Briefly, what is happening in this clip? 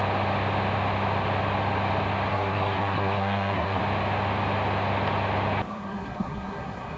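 Steady low hum like an idling motor, under a hiss of outdoor background noise.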